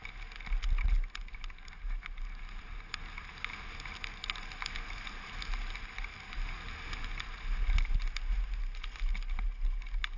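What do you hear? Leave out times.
Mountain bike running fast down a rough gravel trail, its tyres crunching over stones and the bike rattling and knocking over bumps, with wind gusting on a helmet-mounted camera's microphone.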